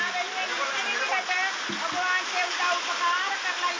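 A woman's high-pitched voice chanting rapidly in quick rising and falling phrases over a steady noisy hiss, with two low thumps, one at the start and one about two seconds in.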